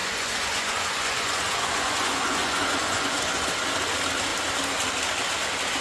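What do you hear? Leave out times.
Lionel O-27 Alco diesel model train running on three-rail track.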